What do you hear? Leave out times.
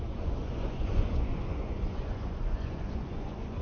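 Wind buffeting the microphone in a steady low rumble, over the wash of small choppy waves on open water.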